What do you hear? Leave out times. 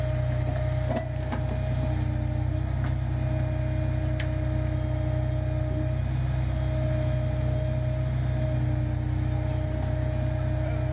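Truck-mounted hydraulic rail crane running steadily under load as its grapple swings and lowers a stick of rail, the truck engine's low rumble carrying a steady whine, with a few faint clinks.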